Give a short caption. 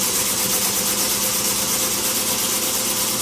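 Singer Featherweight sewing machine running steadily at an even speed, its motor and needle mechanism stitching through quilt layers.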